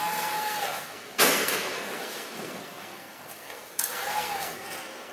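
Dynaco high-speed fabric roll-up door running, its drive giving a faint whine under the rattle of the curtain. A sharp knock comes about one and a half seconds in and another about four seconds in; the second comes as the door's bottom edge meets a person standing under it, the door's safety edge triggering it to stop and reverse.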